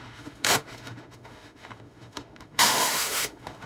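Rustling and rubbing of a crafting transfer's stiff backing sheets as they are handled: a short burst under a second in and a longer, louder one near three seconds in.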